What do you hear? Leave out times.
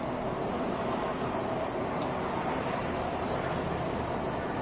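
Steady vehicle noise in an underground car park: car engines running, with a faint low hum and a few light ticks.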